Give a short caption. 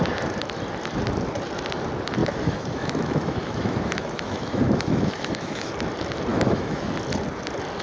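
Mountain bike rolling along an asphalt road, with a steady run of short rattling clicks from the bike and gusty wind rushing over the phone's microphone.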